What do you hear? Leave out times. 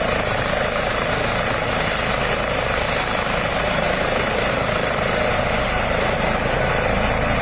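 Eurocopter EC135 helicopter running on the ground before takeoff: twin turboshaft engines and spinning main rotor giving a steady, loud rush with a high turbine whine.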